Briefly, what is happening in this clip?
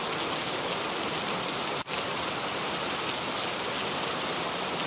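Steady rain falling on a camping tent, an even, unbroken hiss of drops.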